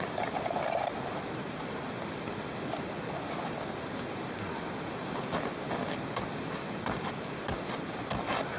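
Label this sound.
snow, camping stove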